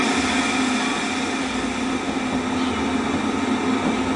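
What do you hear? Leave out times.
Electric kettle heating water toward the boil: a steady noise with a constant low hum.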